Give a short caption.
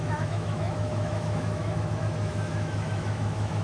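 Motorboat engine running steadily at speed, a constant drone with a fainter steady whine above it, over the rush of water past the hull.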